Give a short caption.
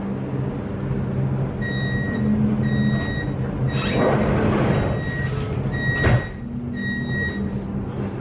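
Metro train door-closing warning: a run of short high beeps while the doors slide shut, ending in a sharp thump as they close, over the steady low hum of the train standing at the platform.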